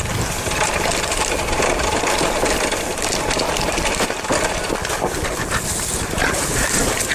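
Kawasaki KLX 140G single-cylinder four-stroke dirt bike being ridden over a rough trail. Its engine sits under heavy wind buffeting on the microphone, with frequent short knocks and rattles from the bike over rocks.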